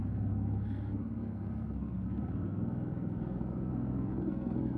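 Outboard motor of a small boat running steadily under way, a low even drone.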